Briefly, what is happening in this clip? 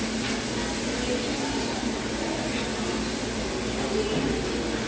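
Restaurant dining-room din: indistinct background voices over a steady low hum.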